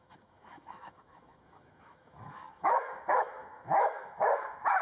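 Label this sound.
dog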